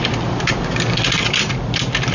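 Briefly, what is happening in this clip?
Small irregular plastic clicks and taps as a model train passenger coach is set onto the track, its wheels knocking against the rails while it is lined up.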